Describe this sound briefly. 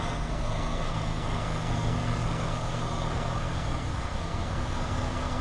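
Heavy rotator tow truck's diesel engine running steadily under way, with road noise, heard from inside the cab.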